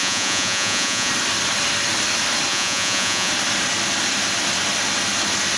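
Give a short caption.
Atta chakki flour mill driven by a 15 hp electric motor, running steadily while grinding grain: a loud, even machine noise with a faint hum and no change.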